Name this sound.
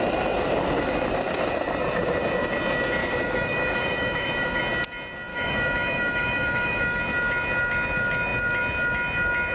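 train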